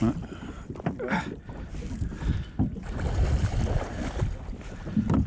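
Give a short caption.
Wind buffeting the microphone over choppy water slapping a small boat, with splashes from a hooked pike thrashing at the surface.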